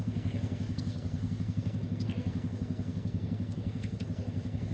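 An engine idling steadily, a low hum with a fast, even pulse.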